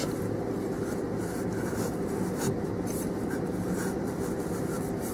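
Graphite marking lead of a dental surveyor rubbing along the teeth of a gypsum stone cast as it traces the height of contour: a soft, steady scraping like pencil on plaster.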